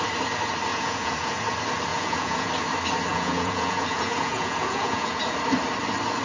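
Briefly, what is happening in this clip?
Metal lathe running steadily while its cutting tool turns the face of a steel flanged ring. A constant machine hum is overlaid by a thin, high whine from the cut.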